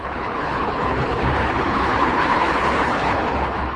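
Street ambience of city traffic: a steady wash of passing vehicles. It fades in at the start and cuts off suddenly at the end.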